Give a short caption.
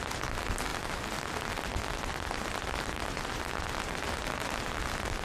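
Steady rain falling on an umbrella held overhead: a constant hiss with many sharp, separate drop hits on the canopy.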